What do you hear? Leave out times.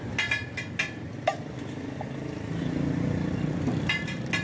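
Steady street noise of passing traffic.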